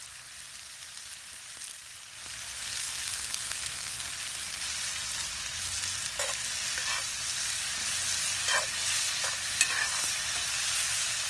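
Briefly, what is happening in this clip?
Sliced mushrooms and garlic sizzling in oil in a cast iron skillet over a wood fire.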